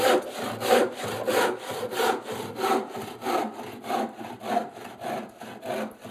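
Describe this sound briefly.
Freshly sharpened 7-point crosscut handsaw sawing across the grain of a wooden board by hand, in steady rhythmic strokes that cut easily.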